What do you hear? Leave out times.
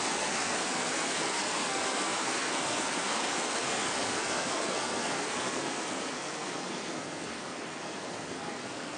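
Waterfall and stream water rushing, a steady wash of noise.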